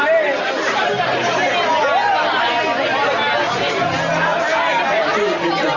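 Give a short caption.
A crowd of concertgoers talking and shouting over one another between songs, many voices at once.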